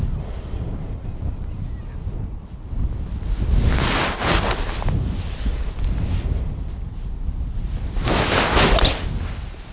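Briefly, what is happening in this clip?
A golf club swung at a ball on the fairway and striking it cleanly.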